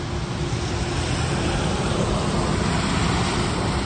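Street traffic: a car passing, its sound swelling through the middle and easing off toward the end, over a steady background of road noise.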